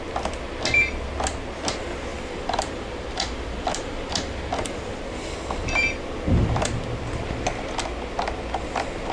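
Light, irregular plastic clicks from a scale RC bus's drivetrain as its rear wheels and driveshaft are turned and handled by hand to check a faulty differential, with a dull bump about six and a half seconds in.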